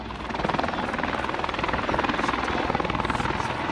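Helicopter running close by, its rotor blades making a rapid, steady beat over the turbine noise; the sound fades in over the first half second.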